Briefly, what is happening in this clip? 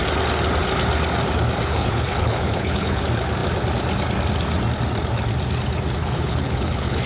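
The Consolidated PBY-5A Catalina's two Pratt & Whitney R-1830-92 fourteen-cylinder twin-row radial engines run steadily at low taxiing power, with a heavy low rumble and propeller noise.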